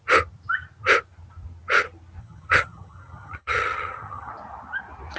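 A woman exhaling in 'bump breathing', the out-breath of 4-7-8 breathing: short puffs of breath pushed through pinched lips, about four of them under a second apart, then a longer breath out that fades away.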